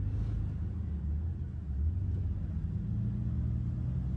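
Lifted Jeep Wrangler's engine running at low revs as it crawls over slickrock, with its note rising a little about three seconds in.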